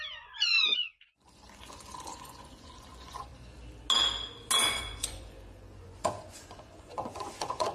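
A metal spoon stirring milk in a plastic jar. It clinks sharply twice a little after three and a half seconds in, then rattles quickly against the jar near the end. Newborn kittens meow briefly at the start.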